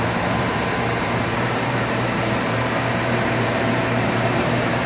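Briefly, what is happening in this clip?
Steady hum of an idling CNC bridge mill, with fans and pumps running: a low drone with several steady tones that neither rise nor fall, and no axis movement or cutting.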